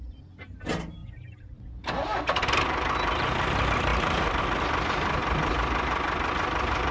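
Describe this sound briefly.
A small electric motor and gearing of a DIY model machine running steadily with a whine.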